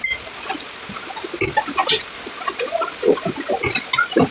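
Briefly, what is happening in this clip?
Close-up eating sounds: irregular wet chewing and lip smacking, with the clicks of a metal fork against a plate.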